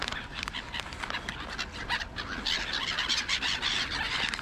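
A flock of black-headed gulls calling and flapping as they take off and flutter low, the calls thickening about two and a half seconds in.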